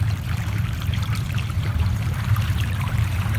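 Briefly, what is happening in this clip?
Shallow creek water running and trickling over a rock ledge: a steady rushing wash with a low rumble under it.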